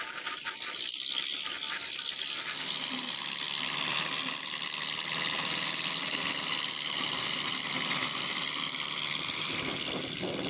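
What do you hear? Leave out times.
A 1931 Baldwin Gleaner pull-type combine at work: its Ford Model A engine and threshing machinery run with a steady mechanical din as it picks up a swath, changing in tone a few times.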